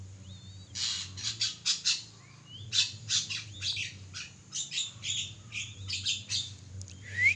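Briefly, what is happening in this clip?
Birds chirping: a few short, thin rising whistled calls.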